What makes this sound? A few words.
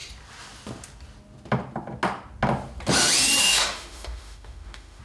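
power drill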